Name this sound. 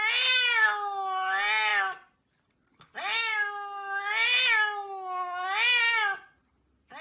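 cat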